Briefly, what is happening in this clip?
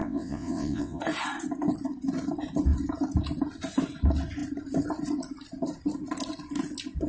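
Djungarian hamsters gnawing and scrabbling at a nut on a plastic cage floor: faint, irregular small clicks and scratches, with a few soft low thumps and a steady low hum underneath.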